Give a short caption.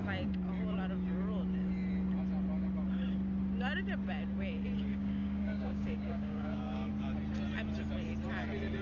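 A bus engine drones steadily inside the cabin. Its pitch shifts with gear changes.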